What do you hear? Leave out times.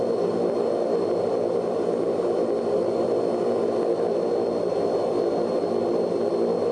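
Ilyushin Il-18's four turboprop engines heard from inside the cabin as the airliner rolls along the runway.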